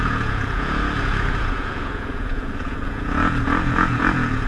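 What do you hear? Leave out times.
Quad bike engine running over a rough gravel track, its pitch rising and falling repeatedly as the throttle opens and closes, with clatter from the bumps.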